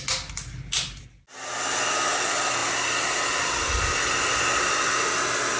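A few sharp clicks, then about a second and a half in an electric air blower starts and runs with a steady hiss of rushing air, blowing across the wet poured acrylic paint to spread it into a bloom.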